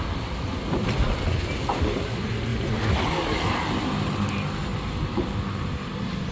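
Road traffic passing: a steady low rumble of vehicles, with a few faint short knocks.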